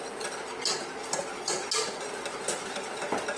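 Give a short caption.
Wire whisk stirring a thin pastry-cream mixture of hot milk and eggs in a stainless steel saucepan, its wires clinking and scraping against the pot in irregular, quick ticks.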